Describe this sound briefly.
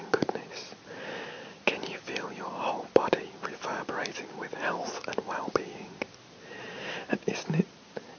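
A man whispering, reading aloud in short phrases with brief pauses and crisp clicks and hisses between words.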